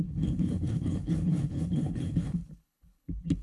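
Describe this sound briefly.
Flat metal file worked back and forth across a small aluminium part clamped in a bench vise, in two long runs of filing strokes with a short pause between.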